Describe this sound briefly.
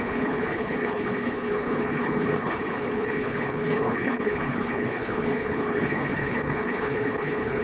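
Metal lathe running at a steady speed with a constant hum, while abrasive paper is held against a carbon fiber tube spinning in its three-jaw chuck.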